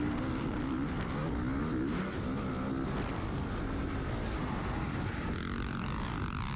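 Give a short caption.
Motocross dirt bike engine running hard, its pitch rising and falling over and over as the throttle is opened and shut.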